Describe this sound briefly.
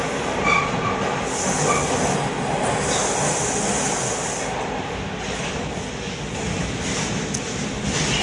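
Bombardier T1 subway train running at speed, heard from inside the car: steady wheel-on-rail noise under a constant motor hum.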